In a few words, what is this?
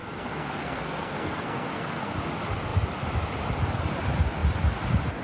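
waterfall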